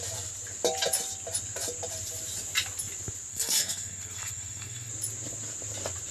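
Crickets trilling steadily in the background, with a few sharp clinks of steel and aluminium cookware as dry dal is tipped into a pressure cooker; the loudest clink comes about three seconds in.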